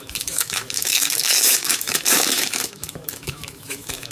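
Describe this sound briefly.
Foil wrappers of Topps WWE trading card packs being torn open and crinkled by hand, in repeated bursts of crackling with short pauses between.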